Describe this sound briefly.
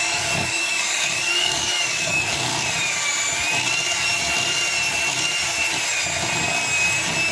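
Handheld electric mixer running continuously, its beaters working through a thick cream cheese and marshmallow fluff filling. A steady motor whine whose pitch wavers slightly up and down as the load on the beaters changes.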